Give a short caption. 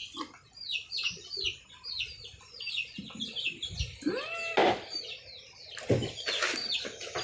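Many small birds chirping rapidly and continuously.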